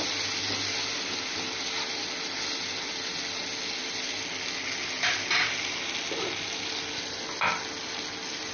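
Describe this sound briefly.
Chopped tomatoes and green peppers sizzling in oil in a pan while being stirred with a spatula, with a few sharp knocks of the spatula against the pan.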